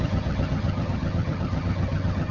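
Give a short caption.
A 1992 Honda XRV750 Africa Twin's V-twin engine idling steadily, heard close at the exhaust silencer as an even, rapid pulsing.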